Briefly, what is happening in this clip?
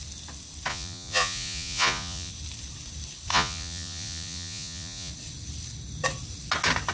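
Utensil tapping and scraping in a frying pan as food is stirred and fried. Irregular sharp knocks.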